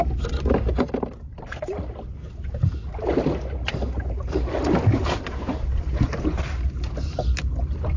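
Small wooden fishing sampan at sea: a steady low rumble with scattered knocks and clicks on board.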